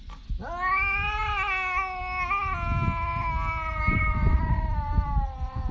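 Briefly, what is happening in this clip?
Tabby cat giving long, drawn-out yowling meows.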